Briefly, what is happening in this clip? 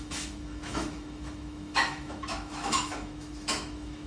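Scattered light clicks and knocks of kitchen utensils being handled on a countertop.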